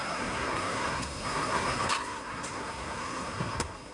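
A frying pan of clam broth boiling hard on a portable gas stove: a steady hiss with a few sharp clicks, one about halfway through and two near the end.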